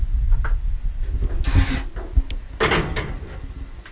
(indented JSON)
{
  "title": "Low Ml, Langwathby, Penrith, UK - Saddleback's Coffee Van Preparing a Coffee",
  "date": "2021-11-09 14:04:00",
  "description": "Making a coffee at Saddleback's Coffee Van. The clanging of metal cups, milk being steamed and the coffee machine.",
  "latitude": "54.70",
  "longitude": "-2.67",
  "altitude": "100",
  "timezone": "Europe/London"
}